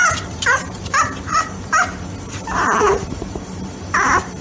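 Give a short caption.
Bulldog puppy yipping.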